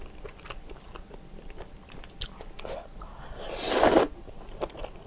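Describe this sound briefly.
Close-miked eating of spicy jjamppong noodle soup: wet chewing with many small mouth clicks, and about five loud slurps of noodles.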